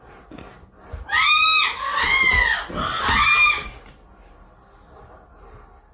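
A bully-breed dog gives three high-pitched whining squeals in quick succession, each rising and then falling in pitch, over light knocks and scuffles of paws.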